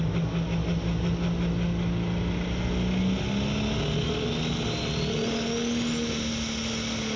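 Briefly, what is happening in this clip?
Pro stock pulling tractor's diesel engine running flat out under load.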